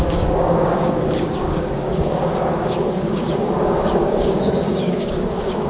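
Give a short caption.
Outdoor background sound: a steady low hum with scattered faint bird chirps.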